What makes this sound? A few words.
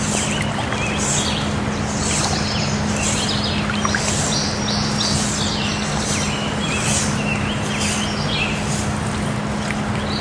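stream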